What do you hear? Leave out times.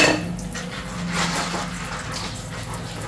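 Water sloshing over a steady low hum.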